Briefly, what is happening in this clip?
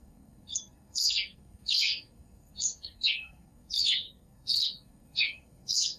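Baby chicks peeping.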